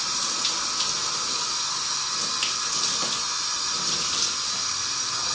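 Shower spray running steadily: an even hiss of water falling onto skin, with a few faint splashes.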